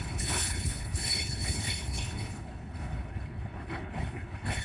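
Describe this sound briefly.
Covered hopper cars of a long freight train rolling past close by: a steady low rumble with irregular clicks and clanks of the wheels over rail joints, and brief wheel squeals now and then.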